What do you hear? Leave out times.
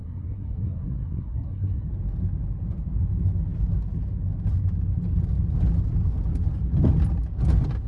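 Inside the cabin of a moving 2007 Honda Fit with the 1.4-litre four-cylinder petrol engine and manual gearbox.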